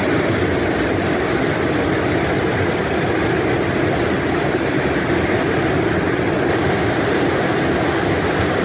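Steady rush of flowing stream water, an even, unbroken noise at a constant level.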